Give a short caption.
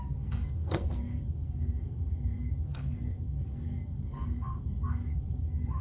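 Light clicks and taps from a plastic paint bottle and a resin tumbler being handled, scattered over a steady low hum with a faint regular pulse.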